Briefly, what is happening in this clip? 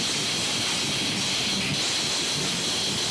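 Heavy metal band playing live at full volume, drums and distorted guitars recorded so loud that they blur into a dense, steady, overdriven wall of sound.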